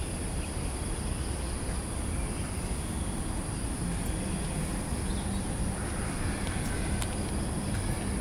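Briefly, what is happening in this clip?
Chorus of insects, a steady high-pitched drone, over a low background rumble.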